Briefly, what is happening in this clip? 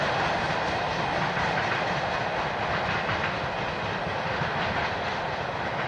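A long freight train of tank cars rolls past with a steady clatter of wheels on the rails.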